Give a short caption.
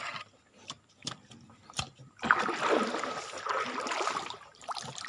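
Swamp water splashing and sloshing as a wire-mesh fish trap is pushed into place with a wooden pole from a small boat.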